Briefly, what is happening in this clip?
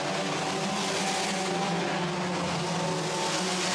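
Four-cylinder IMCA Sport Compact race car engines running hard around a dirt oval: a loud, steady engine drone.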